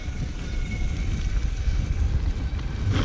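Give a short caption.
Wind rushing over the microphone with a steady low rumble from a 29er mountain bike rolling over snowy singletrack.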